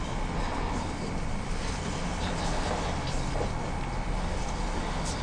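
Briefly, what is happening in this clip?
Sewer inspection camera's push cable being pulled back through the pipe and onto its reel, a steady rumbling noise with a faint high whine running through it.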